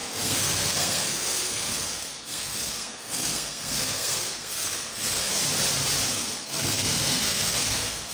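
Paint roller loaded with emulsion paint rolling over a wall, a sticky hissing in repeated back-and-forth strokes about once a second.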